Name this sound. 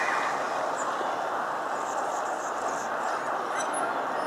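hummingbird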